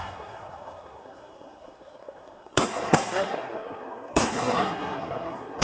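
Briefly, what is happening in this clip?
Consumer aerial fireworks shells bursting.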